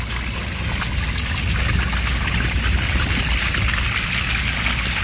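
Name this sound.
water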